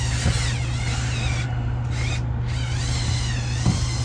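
Small electric motors of a motorised Mould King 17010 building-block dump truck whining as it drives and climbs, the whine wavering in pitch over a steady low hum. The whine drops out briefly twice near the middle.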